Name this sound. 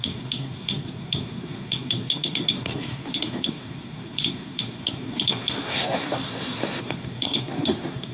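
Geiger counter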